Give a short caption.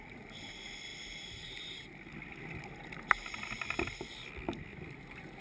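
Scuba diver breathing underwater through a regulator.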